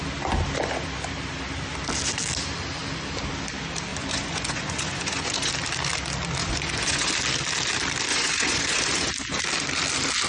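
Clear plastic wrapping crinkling and crackling in the hands as a wristwatch is pulled from its protective bag, with scattered small clicks. It grows busier and louder in the second half.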